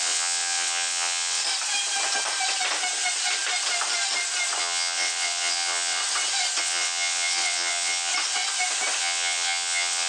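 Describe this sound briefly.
Maktec MT362 electric plunge router running steadily at high speed, a high whine over a rushing hiss, as its bit cuts into a wooden board.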